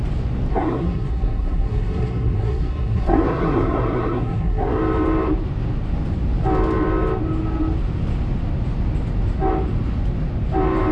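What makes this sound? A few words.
train horn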